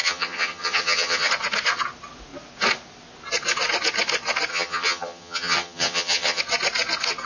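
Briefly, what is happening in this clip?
Knife dicing a carrot on a plastic cutting board.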